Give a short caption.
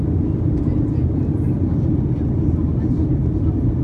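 Steady cabin noise inside a Boeing 737-800 on descent, heard from a window seat by the wing. Its CFM56 engines and the airflow over the fuselage make an even, deep rumble that does not change.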